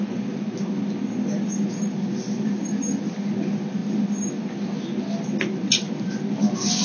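Running noise heard inside the car of a Kintetsu Urban Liner limited express train: a steady low drone and rumble, with brief high-pitched squeals and clicks coming in about five and a half seconds in.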